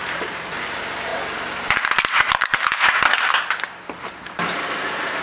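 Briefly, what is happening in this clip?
Car tyre rolling over and crushing small objects one after another (plastic toys, bananas, rubber ducks).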